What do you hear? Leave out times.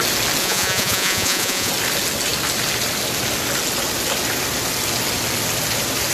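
Steady rush of heavy rain and runoff.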